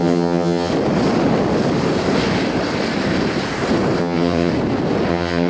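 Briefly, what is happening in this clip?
Jet noise from an Airbus A380's four Engine Alliance GP7000-series turbofans during its takeoff roll: a loud, steady rush, with wind buffeting the microphone.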